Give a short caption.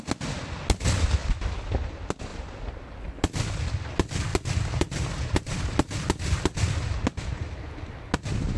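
Daytime aerial fireworks bursting overhead: an irregular, continuous string of sharp bangs, several close together at times, over a dense low rumble of overlapping reports and echoes.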